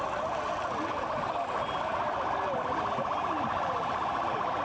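Police vehicle siren sounding continuously with a fast, even warble, over a crowd shouting.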